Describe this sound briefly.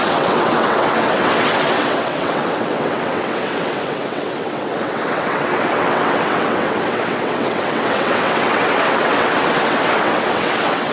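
Gulf of Mexico surf breaking on the beach.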